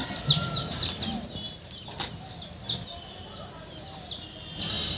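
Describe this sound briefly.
Newly hatched chicks peeping almost without a break, many short high cheeps that fall in pitch, with a hen clucking low now and then.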